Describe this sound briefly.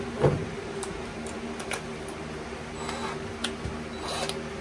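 A few knocks of metal parts being handled.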